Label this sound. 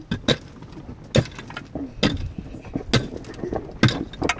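tool strikes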